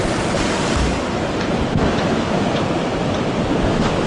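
Steady rushing of a shallow stream flowing over a rocky riverbed, with a short knock about two seconds in.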